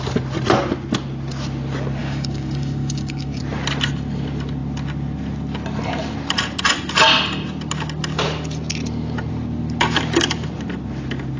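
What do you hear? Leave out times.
Small metal clicks, clinks and rubs as a propeller is offered up onto the engine's hub studs and its titanium nuts are started by hand, over a steady low hum.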